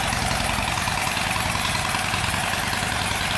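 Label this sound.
motorcycle engine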